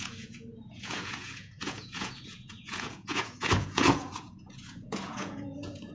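Corrugated cardboard shipping packaging being opened and handled: a run of rustling, scraping noises, loudest about three and a half seconds in with a couple of dull thumps.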